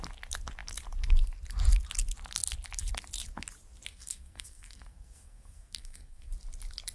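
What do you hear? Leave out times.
White Pomeranian chewing and licking soft rice cake off a spoon, close to the microphone: wet clicking chews in several bouts with short pauses between.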